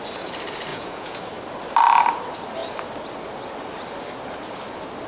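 Japanese pygmy woodpecker drumming on a tree trunk: one short, loud roll of a fraction of a second about two seconds in, which the recordist finds rather slow for the species. Faint high bird chirps follow just after it.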